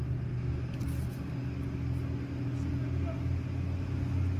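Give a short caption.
Steady low hum of an idling motor-vehicle engine.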